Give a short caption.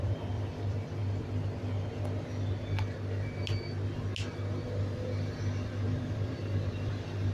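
Steady low electrical hum of aquarium pump equipment.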